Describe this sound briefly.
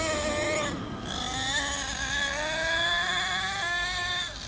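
Thunder Tiger MTA-4 monster truck's .28 nitro engine revving hard as the truck accelerates.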